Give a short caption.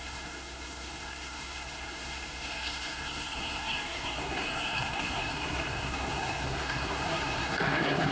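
Kubota MU4501 tractor's four-cylinder diesel engine running steadily under load while its KRMU151D rotary tiller churns through paddy stubble.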